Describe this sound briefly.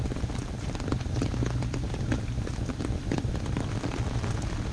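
Steady heavy rain falling on an umbrella, many small taps over a constant hiss, with a low rumble of wind on the microphone.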